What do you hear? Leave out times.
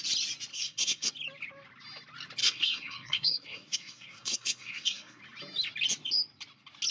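A flock of budgerigars chirping and chattering nonstop, many short calls overlapping with sharp squawks among them.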